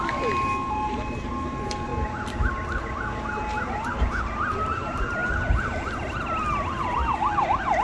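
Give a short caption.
Several fire-engine sirens sounding at once, overlapping.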